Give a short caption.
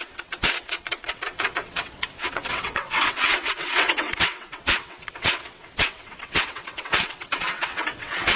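Mallet blows on a length of angle iron laid over a copper tube, pressing a sheet-metal absorber fin to shape around the tube.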